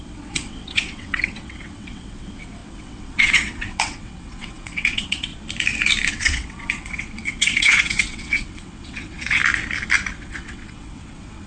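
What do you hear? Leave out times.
Eggs being cracked on the rim of a ceramic bowl.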